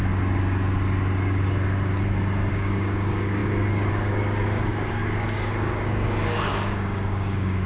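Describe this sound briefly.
Car engine heard from inside the cabin, a steady low drone as it pulls up a steep climb.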